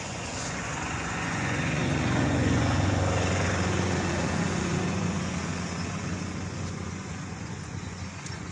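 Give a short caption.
Outdoor background noise with a steady low rumble and faint, indistinct voices.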